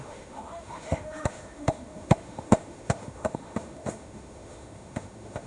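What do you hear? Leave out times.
Volleyball bounced repeatedly on a hard dirt court before a serve.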